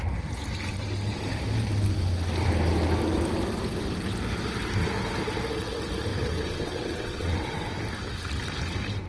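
Garden hose water pouring from a spray nozzle into a truck's radiator filler neck, topping up the cooling system with plain water during a radiator flush. A steady rushing hiss that cuts off just before the end.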